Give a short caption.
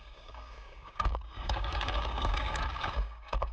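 A wire-tined garden rake dragged through dead brambles and dry undergrowth in about four loud bouts with short pauses between: scraping and rustling full of sharp twig cracks and clicks. A heavy rumble from the rake-mounted camera being shaken runs underneath.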